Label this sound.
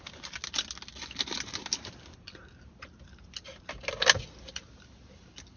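plastic wrapper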